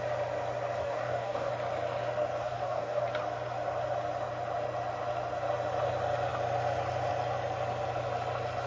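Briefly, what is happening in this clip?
Homemade mini wood lathe running free with no cut: a small electric motor salvaged from a water purifier drives the spindle through a belt and pulleys. It makes a steady low hum with a higher whir over it.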